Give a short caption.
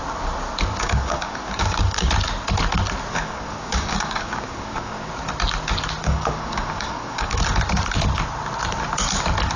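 Typing on a computer keyboard: quick runs of key clicks in irregular bursts with short pauses, over a steady low hum.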